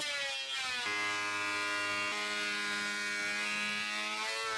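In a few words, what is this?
thickness planer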